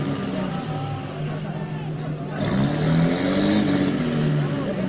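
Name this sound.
car engine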